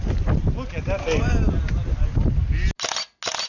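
Wind rumbling on the microphone with people talking in the background. About two and a half seconds in, the sound drops out and two short bursts of hiss follow, with silence between them.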